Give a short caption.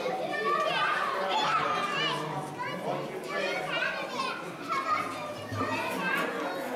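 Children playing and calling out over overlapping chatter in a large hall.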